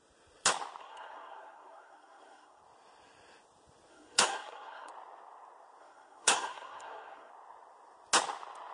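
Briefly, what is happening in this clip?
Five shots from a Sig Sauer P238 .380 ACP pocket pistol.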